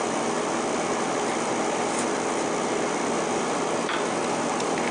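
Steady hum of running machinery, with a couple of faint clicks as alligator-clip test leads are handled.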